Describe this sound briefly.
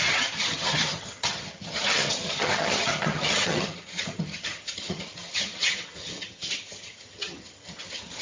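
Pug puppy scrabbling about in a cardboard box: irregular rustling, scratching and knocking of paws and body against the cardboard.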